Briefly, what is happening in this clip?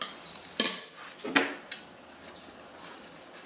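Metal spoon clinking and scraping against a plate.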